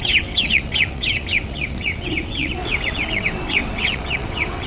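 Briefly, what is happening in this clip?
Ducklings peeping without pause, a steady stream of rapid, high peeps from several birds overlapping.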